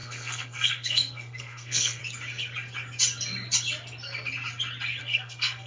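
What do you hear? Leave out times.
Budgerigars chirping and chattering, a dense unbroken stream of short high chirps and warbles.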